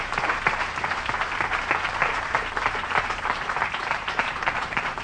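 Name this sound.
applause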